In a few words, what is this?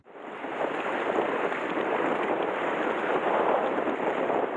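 waves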